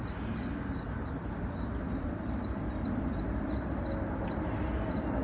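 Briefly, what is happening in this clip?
Insect chorus trilling steadily at a high pitch, over a low background rumble.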